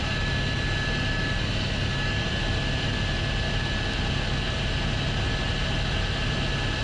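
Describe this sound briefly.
Helicopter in flight heard from inside the cockpit: steady engine and rotor noise with a constant high whine over it.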